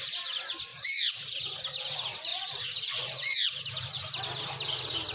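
Male Indian ringneck parakeet calling, with two loud harsh screeches about a second in and again about three and a half seconds in, over a steady high twittering of chirping birds.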